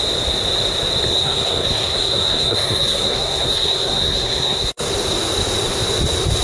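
Steady high-pitched insect drone over a low rumble; it breaks off for an instant about three-quarters through and comes back fainter.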